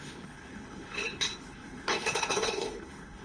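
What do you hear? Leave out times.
Glass bottle being handled: a few light ticks.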